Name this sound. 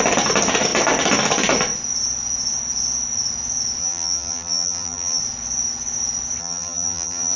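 hookah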